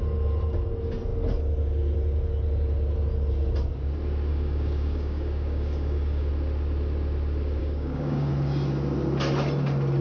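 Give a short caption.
Bobcat skid-steer loader's diesel engine running steadily, heard from inside the cab.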